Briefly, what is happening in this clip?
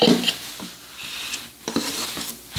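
Cloth rustling and swishing as a child's garment is folded and smoothed flat by hand on a tabletop.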